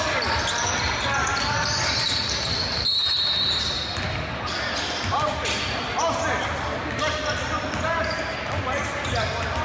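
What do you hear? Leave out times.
Echoing gym sound of a basketball game: players and spectators calling out, and a basketball bouncing on the hardwood floor.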